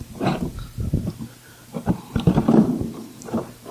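Wooden hive frames being shifted and lifted in a wooden hive box: irregular knocks and scrapes of wood on wood, the loudest about two and a half seconds in.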